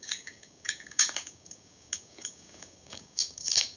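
Handling noise from hands working small objects: a run of light clicks and rustles, sparse at first and louder and closer together in the last second or so.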